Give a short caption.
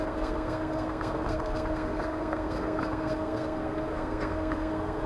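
Cotton swab wet with isopropyl alcohol rubbing flux residue off a circuit board: faint scratchy rubbing with small ticks, over a steady low electrical hum.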